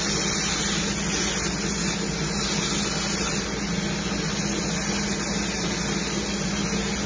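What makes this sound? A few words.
spray can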